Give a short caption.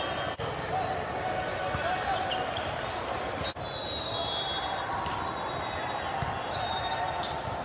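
Volleyball tournament hall din: many voices from players and spectators across the courts, echoing in the large room, with sharp smacks of volleyballs being passed and hit.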